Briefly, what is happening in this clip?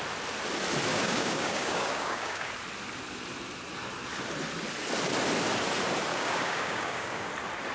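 Rushing wind noise buffeting the microphone.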